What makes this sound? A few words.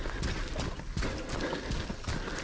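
footsteps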